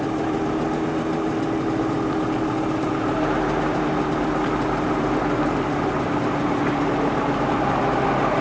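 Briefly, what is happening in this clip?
Diesel engine of an ERF three-axle lorry tractor unit running as the lorry pulls slowly away, its steady note growing gradually louder as it comes closer.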